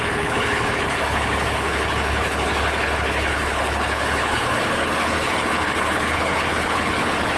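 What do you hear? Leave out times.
Engine of a small wooden passenger boat running steadily with a low hum.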